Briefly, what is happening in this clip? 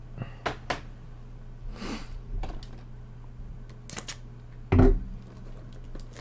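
Plastic disc cases being handled.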